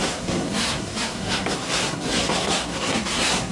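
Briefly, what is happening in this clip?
Shoji paper being rubbed and smoothed by hand onto an Akari lamp's wire-ribbed frame: a dense, irregular run of papery rustling and scraping strokes. It opens with a single sharp knock, and a faint steady hum sits underneath.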